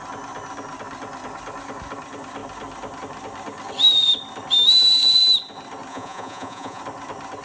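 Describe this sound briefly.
Josef Falk 143/2 live-steam toy engine running with a steady rhythmic sound from its single cylinder and flywheel.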